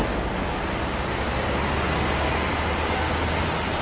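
Steady low rumble of an idling vehicle under traffic noise, with a faint high whine rising slowly and a short hiss about three seconds in.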